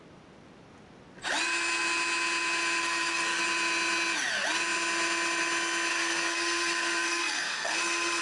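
Cordless drill motor running with a steady whine while drilling small pilot holes into a wooden board. It starts about a second in, its pitch dips briefly and recovers twice, and it stops about a second before the end.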